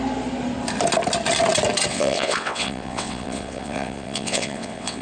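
Ice cubes clattering into a plastic cup: a quick run of clinks and knocks starting about half a second in and lasting under two seconds, with a few light ticks later. A steady low hum runs underneath.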